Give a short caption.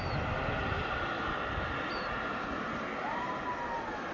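ATR 72-600 twin turboprop engines and propellers droning steadily on final approach, with wind gusting on the microphone.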